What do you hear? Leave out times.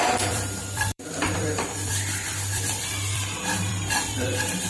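Wooden spatula stirring and scraping fried chicken pieces in a steel frying pan while the oil sizzles, with frequent clicks and clacks against the pan.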